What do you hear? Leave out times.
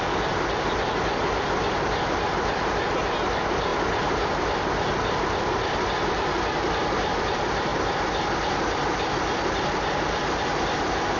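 Dv15 diesel locomotive standing with its engine running: a loud, steady noise that does not change.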